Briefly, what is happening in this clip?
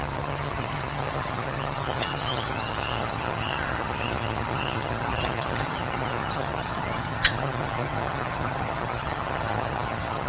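Outdoor waterside ambience: a steady hiss with many short, scattered bird chirps.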